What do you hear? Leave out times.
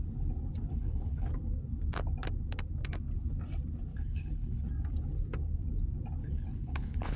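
A car's road and engine noise heard from inside the cabin while driving: a steady low rumble, with scattered light clicks and rattles.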